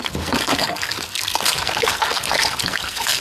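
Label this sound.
water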